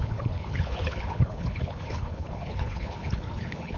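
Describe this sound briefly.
Wind rumbling on the microphone over water lapping around a man wading waist-deep in a river.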